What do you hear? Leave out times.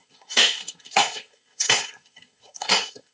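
Hard plastic card cases and the cardboard box being handled: a series of about five sharp taps and clicks.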